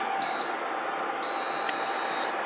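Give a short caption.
NuWave double induction cooktop beeping as its cook timer runs out.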